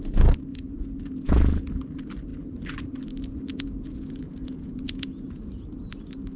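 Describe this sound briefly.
Eurasian bullfinches pecking and cracking sunflower seeds close by: a scatter of small clicks and crunches.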